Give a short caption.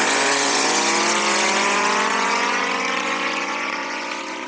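Giant-scale RC Cessna 182's 85 cc four-stroke engine droning as the plane flies past.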